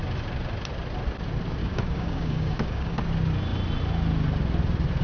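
Steady low rumble of street traffic and an idling vehicle engine, with four sharp slaps within the first few seconds as roti dough is thrown and worked on a stainless-steel counter.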